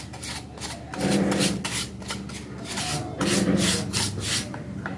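Small hand file scraping back and forth along the edge of a thin plywood cutout, smoothing it. A quick run of rasping strokes that gets louder for two stretches, about a second in and again past three seconds.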